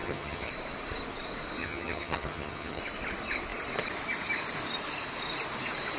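Steady riverside background hiss with a few faint short chirps, and soft clicks and rustles from a nylon cast net with lead sinkers being gathered by hand.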